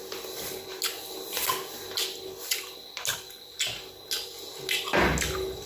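Hand-eating sounds: fingers mashing and mixing dal and rice on a steel plate with wet squishing and sharp smacking clicks, along with open-mouthed chewing. A louder thump comes about four and a half seconds in.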